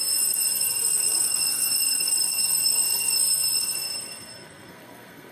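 Altar bells ringing for the elevation of the chalice at the consecration: a steady high ringing of several tones that holds for about four seconds, then fades away.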